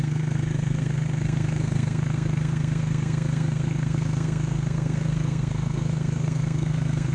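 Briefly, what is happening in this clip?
Steady low drone of the engine and road noise of a moving road vehicle, heard from inside while riding.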